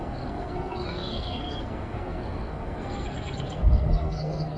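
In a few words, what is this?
bird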